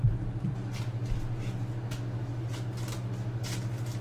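Trading cards being handled and slid past one another as a pack is flipped through: a scatter of soft, short rustles over a low steady hum, with a soft bump near the start.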